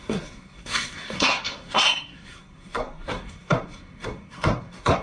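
Sharp metallic clinks and taps, about a dozen at uneven spacing, some ringing briefly, the loudest about one and a half and two seconds in: a wrench and bolts knocking against a turbocharger as it is fitted and bolted onto a Detroit Diesel 6-71 engine.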